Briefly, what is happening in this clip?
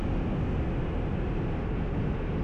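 Steady vehicle engine and road noise while riding along a street.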